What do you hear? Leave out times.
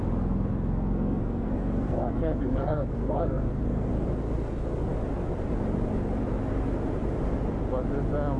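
Harley-Davidson Fat Bob's Milwaukee-Eight 107 V-twin running steadily at highway cruising speed, with wind noise on the microphone.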